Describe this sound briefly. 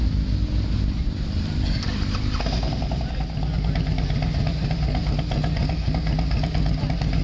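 Motorcycle engines running at low revs, a steady low rumble.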